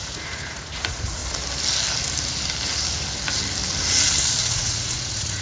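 Chicken and chopped vegetables sizzling in oil in a clay kadai while a spatula stirs and turns them, with a few light scrapes. The sizzle swells twice as the food is turned over.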